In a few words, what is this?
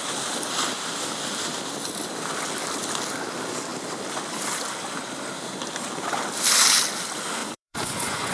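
wind and water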